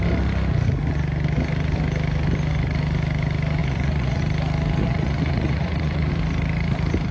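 A small engine running steadily at a constant speed, easing off a little near the end.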